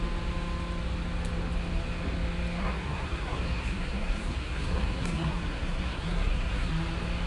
Düsseldorf, Hofgarten, Jägerhofpassage
Mittags im Fussgängertunnel unter der stark befahrenen Jägerhofstrasse - Arbeitslärm vom Baumschnitt, Schritte und Fahrradfahrer - eine lose Gitterabdeckung.
soundmap nrw: social ambiences/ listen to the people - in & outdoor nearfield recordings
21 August 2008, 10:42